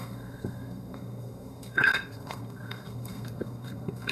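Frozen chocolate peanut butter cups popping out of a flexed silicone candy mold and dropping onto a ceramic plate: a few light clicks and one sharp clink about two seconds in.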